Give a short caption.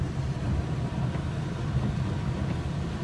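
Steady low rumble of a car's engine and tyres on a wet road, heard from inside the cabin while driving.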